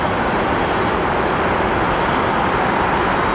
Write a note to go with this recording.
The sounds of landings and take offs on runway 12R at Minneapolis/St Paul international airport from the Terminal 1 parking ramp. The sounds of the airport ramp and car traffic leaving the terminal can also be heard. Recorded using Zoom H5